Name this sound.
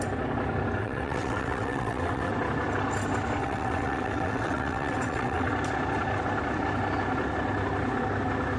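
boat engine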